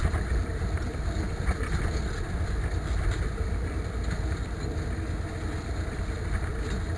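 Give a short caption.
IMT 539 tractor's three-cylinder diesel engine running steadily.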